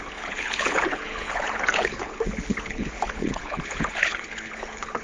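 Water lapping and sloshing against the hull of a small fishing boat, with scattered light knocks and ticks.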